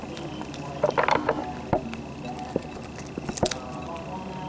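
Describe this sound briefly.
A cat eating chicken off a china plate: chewing and chomping, with sharp clicks of teeth, bone and meat knocking against the plate.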